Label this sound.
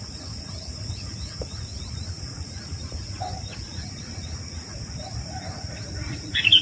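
bulbul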